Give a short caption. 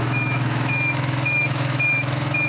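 Honda CG-125's air-cooled single-cylinder four-stroke engine running steadily on its stand, freshly rebuilt with the tappets set loose so they tick.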